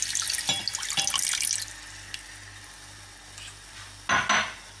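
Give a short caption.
Light clicks and scrapes as chopped chillies are pushed off a wooden board with a cleaver into a small ceramic bowl.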